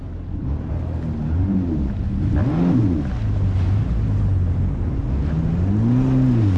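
Jet ski engine running at low speed. Its pitch rises and falls as the throttle is opened and eased off, twice clearly, with the longest rev near the end. Water and wind noise run underneath.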